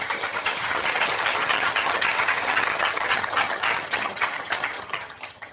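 Audience applauding: many hands clapping together, rising quickly, holding steady, then tailing off and stopping abruptly near the end.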